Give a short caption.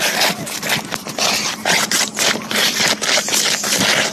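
Steel trowel scraping wet cement grout across a brick-tile floor: a run of short, gritty scrapes.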